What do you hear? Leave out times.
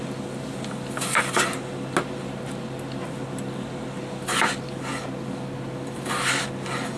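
Kitchen knife slicing potatoes on a cutting board: a handful of sharp knocks as the blade hits the board, irregularly spaced, with softer scraping sounds in between, over a faint steady hum.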